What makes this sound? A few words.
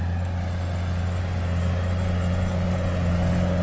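tractor engine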